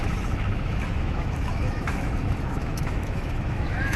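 Water lapping and gurgling against the side of a small fishing boat over a steady low rumble, with a few faint knocks about halfway through and near the end.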